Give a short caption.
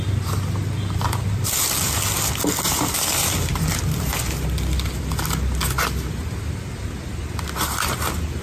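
Plastic shopping bag rustling and crinkling as packages are taken out and put down on a table, with a few sharp knocks as items are set down.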